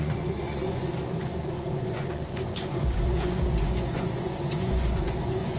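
Home air conditioning unit running nonstop: a steady hum made of several tones. Over it come light clicks and rustles of hands working hair into a ponytail, and a few low thuds from about two and a half seconds in.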